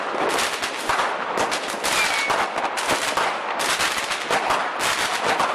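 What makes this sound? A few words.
fireworks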